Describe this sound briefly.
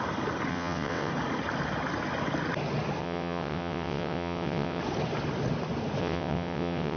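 A small mountain brook running over rocks and little cascades: a steady rushing babble.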